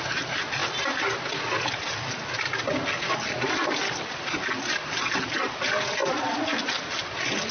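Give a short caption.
Red silicone spatula mixing minced meat with spices and green chilli-onion paste in a ceramic bowl: irregular wet squelches, with scrapes, taps and brief squeaks of the spatula against the bowl.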